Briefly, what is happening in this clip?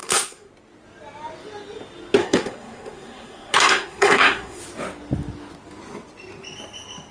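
Sharp clicks and knocks of hard parts being handled.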